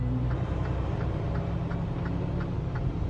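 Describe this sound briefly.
Steady low engine and road rumble inside a moving vehicle's cab.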